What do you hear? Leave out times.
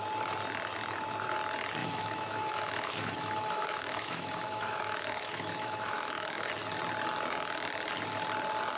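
Electric hand mixer running steadily, its twin metal beaters whisking ghee and milk in a plastic bowl, with a constant motor whine and quick clicks of the beaters against the bowl.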